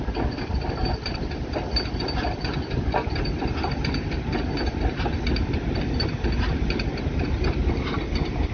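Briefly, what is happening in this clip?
A steam locomotive and its coaches roll slowly past with a steady rumble, wheels clicking over the rail joints. A faint, thin high squeal runs through most of it.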